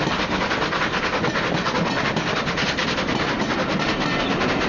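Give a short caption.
Steam locomotive 35028 Clan Line, a rebuilt Bulleid Merchant Navy class three-cylinder Pacific, running through the station at the head of a train of Pullman coaches.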